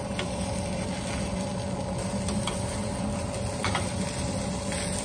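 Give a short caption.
Beaten egg sizzling in a nonstick frying pan while a Korean rolled omelette (gyeran-mari) cooks; the sizzle swells louder each time fresh egg is poured into the hot pan. A few sharp knocks sound during it.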